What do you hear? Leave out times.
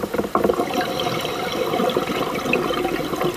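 Scuba diver breathing through a regulator underwater.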